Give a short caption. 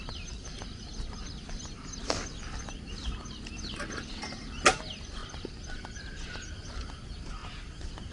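Small birds chirping in roadside trees and shrubs, short high chirps throughout, over footsteps on paving stones.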